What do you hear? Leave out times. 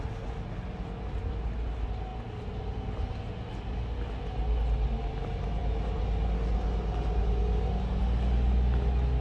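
Street traffic: a motor vehicle passing close by with a low engine and road rumble.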